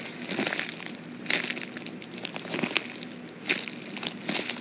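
A big plastic bag crinkling and crunching irregularly as it is handled and turned over in the hands.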